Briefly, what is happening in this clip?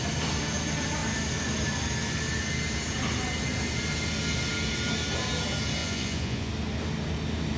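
TIG welding arc on carbon steel pipe, running steadily with a high hiss over the low hum of the welding setup, with a few short clicks.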